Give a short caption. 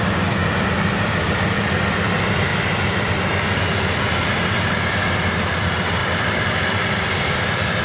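Rice combine harvester (FM World WD102 PRO) running steadily under load as it cuts and threshes standing rice, a continuous loud engine and machinery drone.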